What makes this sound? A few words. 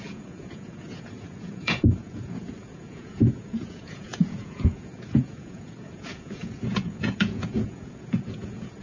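rifle parts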